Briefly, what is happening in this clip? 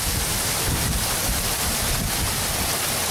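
Heavy rain pouring down steadily in a thunderstorm.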